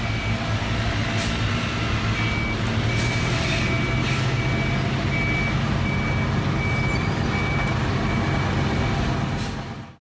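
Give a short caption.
A vehicle's engine running steadily under a repeating high reversing beep.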